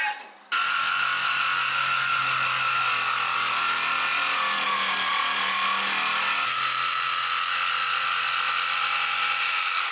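A bandsaw runs briefly, then after a short break about half a second in, an electric jigsaw cuts steadily through a pine board with an even motor whine.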